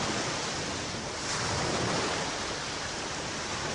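Rough sea surf breaking and washing over shoreline rocks, a steady rush of water that swells slightly about one and a half seconds in.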